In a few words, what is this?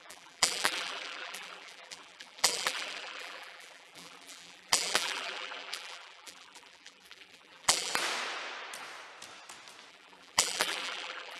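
airsoft pistol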